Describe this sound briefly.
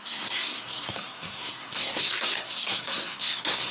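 A brush scrubbed rapidly back and forth over a textured drywall patch: a steady run of short, quick rasping strokes.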